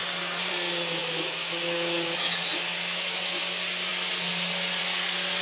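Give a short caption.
Corded angle grinder with a wire cup brush running steadily, scrubbing rust off a small steel ring spanner.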